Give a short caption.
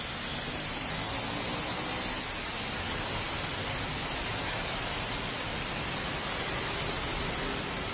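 Heavy rain and traffic on a flooded city road: a steady hiss of rain and tyres running through water.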